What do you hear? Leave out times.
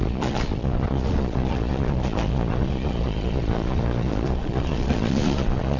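Indian Railways LHB passenger coach running at high speed, heard from its doorway: a loud, steady rush of wheels on rail and wind, with sharp clacks now and then as the wheels cross rail joints and points.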